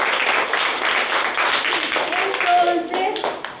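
Applause from a few people clapping by hand, thinning out after about three seconds, with a brief voice near the end.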